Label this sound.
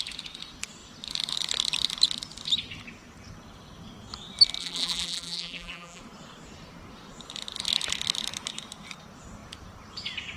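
bird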